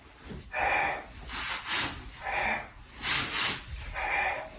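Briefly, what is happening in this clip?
A man breathing audibly.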